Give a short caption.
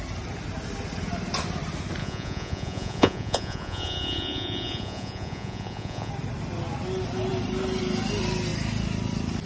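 Steady street traffic noise with background voices.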